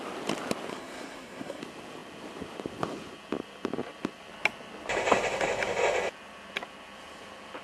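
Scattered clicks and knocks of toy engines being handled on model railway track, then a burst of noise about a second long that starts and stops abruptly.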